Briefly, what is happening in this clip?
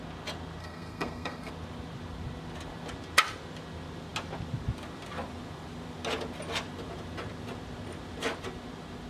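Scattered sharp metallic clicks and ticks from flat-jaw pliers working the edge of a steel patch panel, folding the flange.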